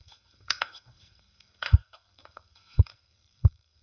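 Dull low thumps, about one a second from about two seconds in, with light rustling and a brief crackle before them: handling noise from a hand-held phone camera.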